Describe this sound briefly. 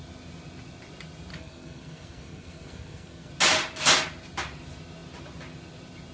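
Small metal parts clinking lightly as a mixer's mixing bowl is cleaned, over a steady hum of workshop machinery.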